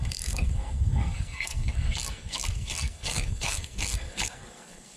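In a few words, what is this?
fishing reel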